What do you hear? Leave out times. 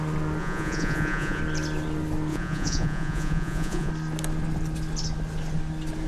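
A motor vehicle's engine running steadily over a low rumble, holding one pitch.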